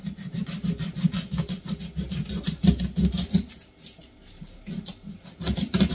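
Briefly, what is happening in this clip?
Knife cutting open a whole red snapper with its scales still on.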